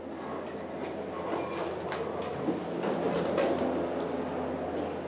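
Steady rumbling machinery noise with a low hum, and a few footsteps on a concrete floor.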